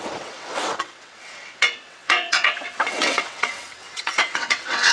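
Metal 3D-printer frame parts being handled and fitted together: a soft scrape, then a series of sharp clinks and knocks, some ringing briefly, the loudest a little over two seconds in.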